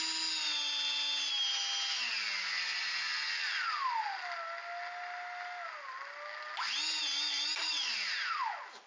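Brushless boat motor driven by an Eachine SS Series 125A ESC, whining at speed, then its pitch sliding down slowly as it coasts with the brake set to no brake. It is revved again about seven seconds in and winds down to a stop near the end.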